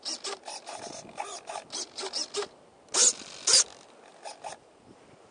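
A quick run of short scraping, rubbing sounds, then two louder rasping scrapes about half a second apart about halfway through, after which it goes quiet.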